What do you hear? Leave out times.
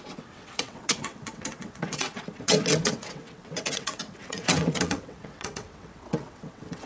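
Irregular clicks, scrapes and rattles of a thin stainless wire and a taped-on Ethernet data cable being pulled by hand through a drilled hole in a cabinet panel.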